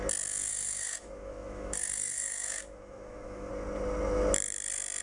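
Bench grinder motor running with a steady hum while a steel skew chisel is pressed to the corner of the wheel three times. Each pass is a rasping hiss of under a second, grinding the heel of the blade to thin its back edge.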